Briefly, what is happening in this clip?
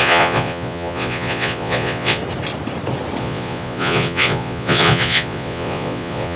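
Metal links of a two-tone steel and gold Rolex Oyster bracelet clicking and clinking as the bracelet is handled, in several short clusters of light, sharp clicks with quiet gaps between.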